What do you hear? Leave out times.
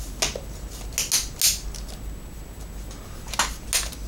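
Irregular sharp clicks and taps, a dozen or so, from controls being pressed while the camera's white balance is adjusted, over a low steady hum.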